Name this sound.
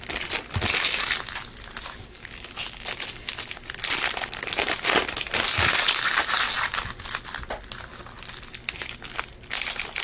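card pack wrapper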